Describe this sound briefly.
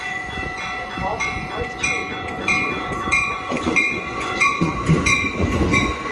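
Metra bilevel commuter train arriving at a station.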